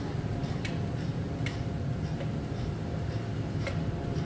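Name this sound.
machinery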